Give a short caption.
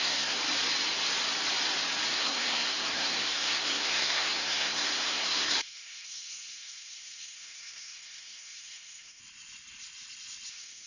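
Shot-blasting nozzle firing medium-grit glass media against a bare steel car body: a loud, steady hiss of air and grit.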